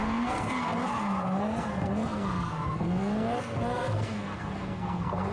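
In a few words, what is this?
drift car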